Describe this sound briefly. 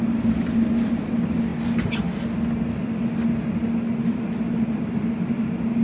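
Cabin sound of an Elizabeth line Class 345 electric train pulling into a station: a steady hum with a constant low drone and a few light clicks.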